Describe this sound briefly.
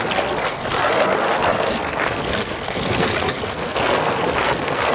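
Strong wind buffeting the microphone in uneven gusts.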